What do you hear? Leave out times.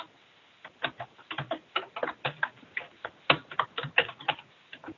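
Computer keyboard typing: a run of faint, irregular keystroke clicks.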